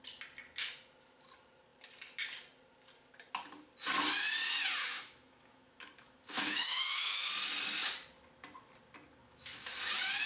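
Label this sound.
power driver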